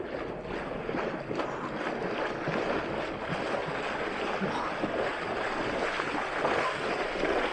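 A person wading through shallow lake water, legs splashing steadily and getting louder as he comes closer.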